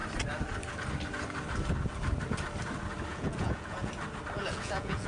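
Motorboat engine running with wind rumbling on the microphone, and brief voices at the start and again near the end.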